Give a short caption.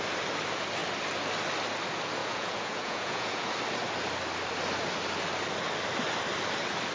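Fast-flowing floodwater rushing steadily through a swollen channel.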